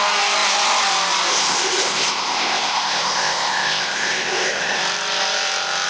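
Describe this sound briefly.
Several mini stock race cars' four-cylinder engines running hard as they lap a dirt oval. The engine pitch rises and falls repeatedly as the cars come off and into the turns.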